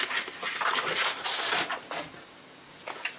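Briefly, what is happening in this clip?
Hands opening a cardboard e-reader box: irregular scraping, tapping and rustling of cardboard and packaging as the box is slid open.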